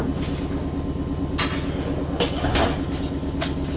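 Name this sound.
electric train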